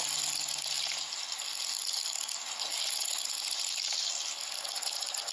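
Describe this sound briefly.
Ambient sound-design soundtrack.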